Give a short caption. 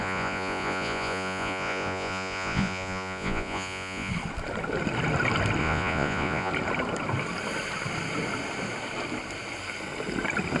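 Scuba diver breathing underwater through a regulator.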